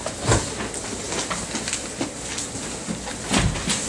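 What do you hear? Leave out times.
Classroom rustle as students turn to a page in their textbooks: paper and shuffling noise with a few scattered knocks.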